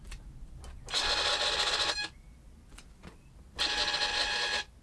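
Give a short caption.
Model-aircraft servo whining as it drives a lift spoiler open and closed through its pushrod linkage.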